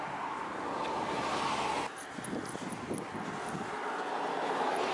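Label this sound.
bicycle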